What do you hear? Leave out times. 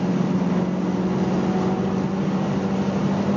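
Nissan 180SX kouki's turbocharged SR20DET four-cylinder under hard track driving, heard from inside the cabin.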